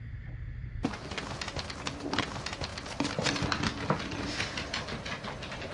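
Paws and claws of two small dogs (Japanese Chin) clicking and pattering on the floor as they trot, many quick irregular taps starting about a second in.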